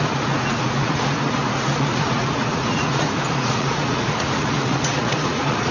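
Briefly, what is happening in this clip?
Automatic paper napkin folding and packing machinery running steadily: a continuous machine noise over a constant low hum, with a few light sharp ticks.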